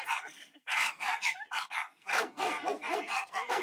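Dogs barking at a fence in quick repeated bursts, with a short break a little under a second in, then a fast run of barks at about four a second in the second half.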